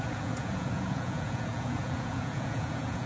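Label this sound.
machine hum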